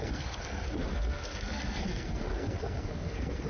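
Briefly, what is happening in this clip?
Wind buffeting the phone's microphone: a gusty low rumble that rises and falls throughout.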